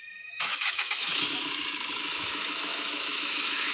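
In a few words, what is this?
car engine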